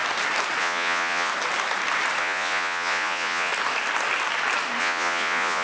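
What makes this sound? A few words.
audience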